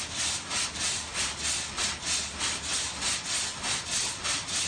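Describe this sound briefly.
Steam traction engine running, its exhaust chuffing in a steady, even beat with a hiss of steam between the beats.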